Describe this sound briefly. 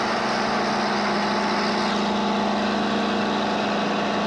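Large diesel engines of a wheeled tractor-scraper and the D500 wheel dozer pushing it, running hard and steadily under load while the scraper loads.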